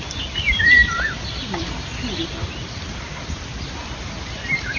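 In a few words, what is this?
bird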